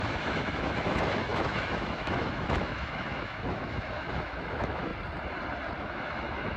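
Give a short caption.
Boeing 777 freighter's GE90 jet engines sounding as a steady noise while it rolls out on a wet runway just after touchdown, fading slowly, with wind buffeting the microphone.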